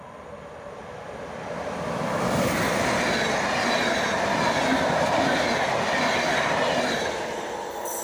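Passenger train of yellow RegioJet coaches, locomotive-hauled, passing through at speed. The rumble and clatter of wheels on rail swell as it approaches, stay loudest for about four seconds while the coaches go by, then fade as it leaves.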